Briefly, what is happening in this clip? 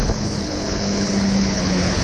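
2019 Yamaha GP1800R personal watercraft with a Riva Racing Stage 1 kit, its supercharged 1.8-litre four-cylinder engine running hard at speed.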